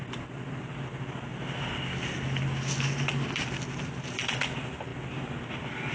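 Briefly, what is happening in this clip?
Gloved hands rummaging through damp compost in an aluminium foil pan.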